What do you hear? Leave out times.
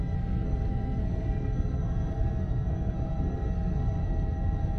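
Helicopter in flight heard from inside the cabin: a loud, steady low rumble of engine and rotor with a steady whine over it.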